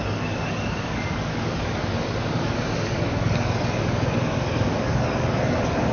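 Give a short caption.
Outdoor ambience of insects chirping in short, repeated trills over a steady high-pitched whine and a background rush.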